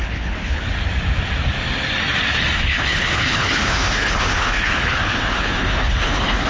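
Cars passing on a snow-covered street, their tyres hissing through the slush. The tyre noise swells through the middle and eases off near the end, over a low steady rumble.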